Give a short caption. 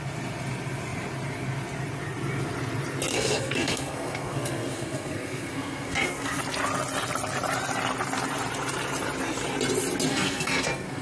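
A kitchen appliance hums steadily while kitchenware clatters in sharp knocks.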